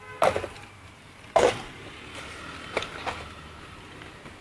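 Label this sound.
knock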